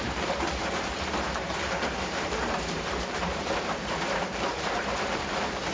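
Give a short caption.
Heavy rain falling on a corrugated metal roof: a steady, loud hiss with no let-up.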